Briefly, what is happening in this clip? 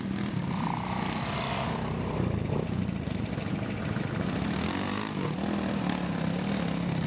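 Classic Honda trials motorcycle engine running at low revs, its note rising and falling with short blips of throttle as the bike is ridden slowly over rocks.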